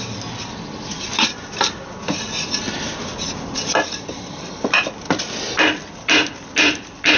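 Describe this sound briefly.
Hammer blows on a wooden block held against an R380 gearbox's extension housing, knocking the tight housing loose.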